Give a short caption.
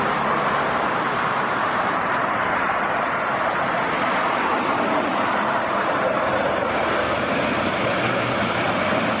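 Melbourne tram running along a street track, wheels rolling on the rails, mixed with road traffic.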